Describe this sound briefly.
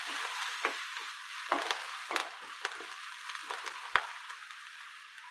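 Chopped onions and green chillies frying in hot oil in a kadai, the sizzle starting abruptly as the onions go in. A wooden spatula stirs them with scattered sharp knocks and scrapes against the pan.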